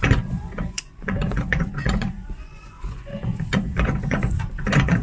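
Old leather heel block being prised off a shoe's heel with a flat metal lifting bar: irregular cracking and creaking as the heel nails pull out of the leather.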